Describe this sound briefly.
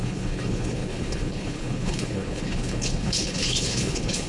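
Foil booster-pack wrappers and trading cards being handled: scattered soft rustles.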